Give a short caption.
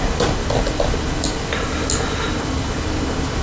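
Four faint, separate computer mouse clicks over quiet room tone.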